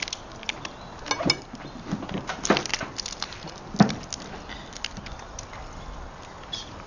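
Fried crawfish shells being cracked and pulled apart by hand: a run of irregular sharp cracks and crunches, the loudest about four seconds in and another near the end.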